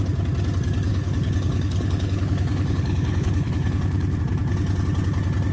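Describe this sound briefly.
2020 Harley-Davidson Fat Boy's Milwaukee-Eight V-twin idling steadily, its exhaust loud and open with the baffles pulled out of the mufflers.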